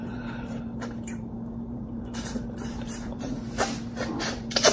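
Close-up mouth sounds of eating stewed turkey neck meat picked off the bone by hand: scattered wet lip smacks and chewing, the sharpest pair near the end. A steady low hum runs underneath.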